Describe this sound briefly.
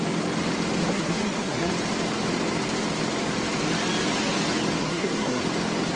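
Gehl AL20DX compact articulated loader's diesel engine idling steadily close by, holding tension on the pull rope.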